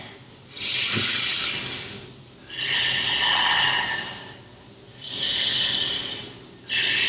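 A woman breathing deeply and slowly while holding a yoga pose: four long, airy breaths, each about a second and a half, with short pauses between them.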